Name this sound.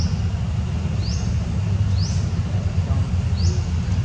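animal call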